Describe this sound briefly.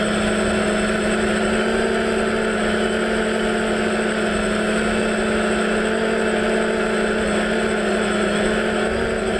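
Electric motors and propellers of a small camera drone humming steadily as it flies low, heard from its onboard camera.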